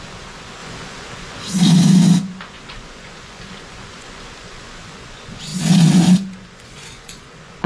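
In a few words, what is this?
spray paint can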